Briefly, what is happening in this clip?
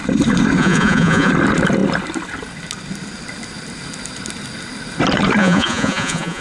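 Scuba diver breathing through a regulator underwater: four bursts of exhaled bubbles rushing and gurgling.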